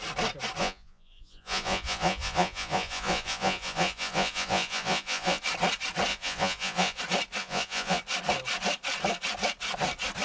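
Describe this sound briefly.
Hand saw cutting through a wooden pole in steady back-and-forth strokes.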